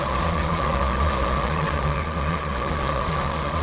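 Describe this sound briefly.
Gotway MSP electric unicycle ridden at speed: a steady high whine over a fluctuating low rumble, unbroken throughout.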